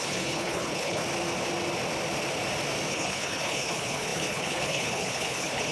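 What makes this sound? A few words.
jet engine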